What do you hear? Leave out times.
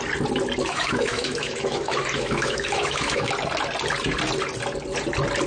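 Kitchen tap running into a metal pot of raw chicken pieces in the sink, splashing unevenly as hands rub and rinse the chicken.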